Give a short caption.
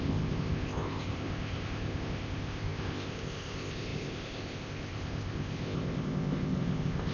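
Motor scooter engine running while riding, with wind buffeting the microphone. The engine pitch dips and climbs again a few times as the rider eases off and speeds up.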